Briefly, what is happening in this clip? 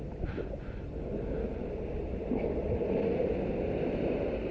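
Steady outdoor rumble of wind on the microphone, with a few faint handling clicks.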